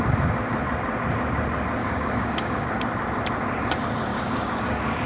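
Truck-mounted crane's engine running steadily at idle, with four short sharp clicks about two and a half seconds in.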